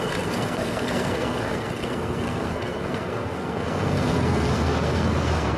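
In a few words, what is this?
urban noise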